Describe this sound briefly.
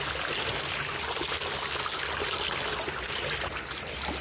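A small forest brook trickling over stones, a steady wash of water sound. A few short, sharp clicks and knocks break in now and then.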